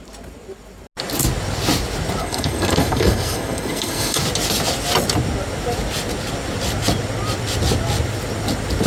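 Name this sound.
knocking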